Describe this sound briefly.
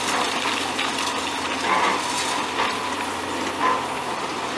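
Heavy hydraulic demolition excavator running steadily with a thin steady whine.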